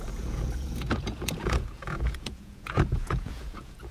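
Irregular clicks and knocks from handling a spinning rod and reel, over a low rumble.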